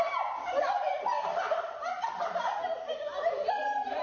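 A group of adults laughing and chuckling together, several voices overlapping.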